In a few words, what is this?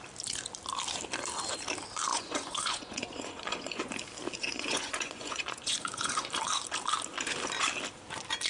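chewing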